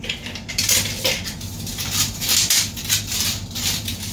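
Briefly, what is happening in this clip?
Metal clinks and scrapes as the steel rotisserie frame's loosened telescoping arms are slid outward and handled.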